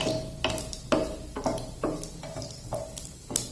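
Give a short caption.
Wooden spatula stirring mustard seeds in hot oil in a non-stick pan.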